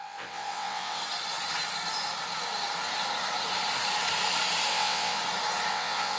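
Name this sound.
steam locomotive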